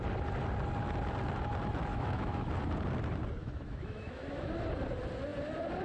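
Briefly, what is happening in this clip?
Brushless electric drive of a Zelos 48 RC catamaran, heard from on board: a high motor-and-propeller whine over heavy water and wind rush.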